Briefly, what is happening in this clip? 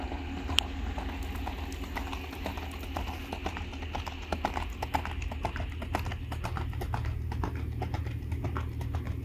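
A black stallion's hooves clip-clopping at a trot on a gravel lane.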